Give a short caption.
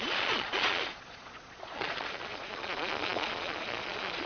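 Fly reel's click ratchet clicking rapidly as line runs through it while a hooked trout is played.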